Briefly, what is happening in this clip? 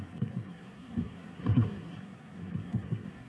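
Keyboard keystrokes and mouse clicks picked up as dull knocks.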